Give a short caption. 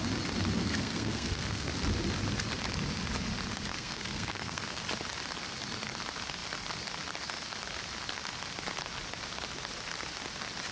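Heavy summer thunderstorm rain falling steadily onto surfaces.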